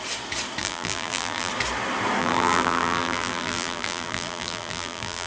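Paintbrush loaded with watery paint stroking over paper: a run of faint, quick, scratchy brush strokes, with a longer, louder rub in the middle.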